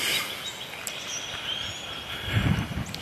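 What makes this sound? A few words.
ambient noise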